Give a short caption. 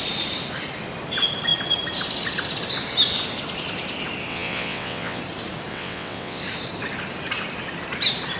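Birds chirping and trilling over a steady hiss of background noise.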